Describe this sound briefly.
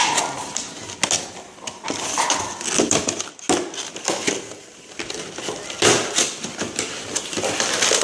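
Cardboard box and clear plastic tray of a trading-card collection box being handled and unpacked: irregular rustling, crinkling and light clicks and knocks.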